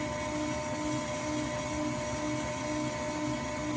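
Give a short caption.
KitchenAid Classic Plus stand mixer running steadily, its wire whip beating ricotta cheesecake batter in a stainless steel bowl.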